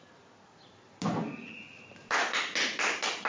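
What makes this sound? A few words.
barbell, clapping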